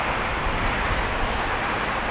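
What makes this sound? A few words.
jet engine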